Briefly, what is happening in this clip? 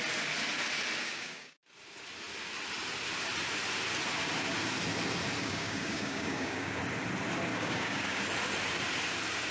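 OO gauge model trains running on the layout's track.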